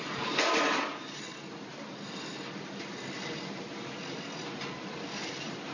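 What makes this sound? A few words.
packaging machine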